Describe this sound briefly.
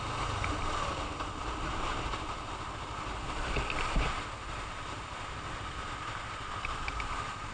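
Motorcycle on the move, mostly wind rush and road noise over the engine's low rumble, easing off in level as the bike slows.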